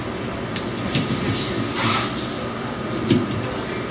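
Steady low room rumble, with a handful of scattered clicks and knocks as the microphone on its stand is handled.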